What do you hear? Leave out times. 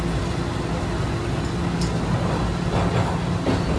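Toronto Rocket subway train heard from inside the car as it runs through the tunnel.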